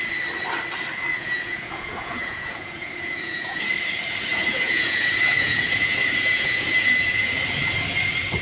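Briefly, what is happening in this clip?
Compressed air whistling steadily through a paint spray gun and its air hose, a high even tone over a hiss.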